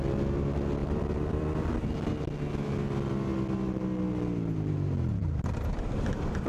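Suzuki SV650S V-twin engine running steadily, its revs falling away about four and a half seconds in as the rider brakes hard. It then gives way to a rough scraping and clattering as the bike goes down and slides along the road into the curb.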